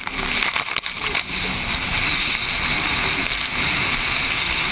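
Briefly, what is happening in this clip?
Racing jet ski engine running hard, its pitch rising and falling as the rider works the throttle through chop. Loud wind and water spray rush over the helmet-mounted microphone, with sharp knocks from time to time as the hull hits the waves.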